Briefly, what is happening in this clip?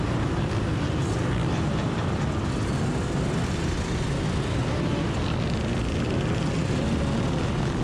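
Dirt bike engines running together in a group ride: a loud, steady wall of engine noise with pitches rising and falling as the bikes rev.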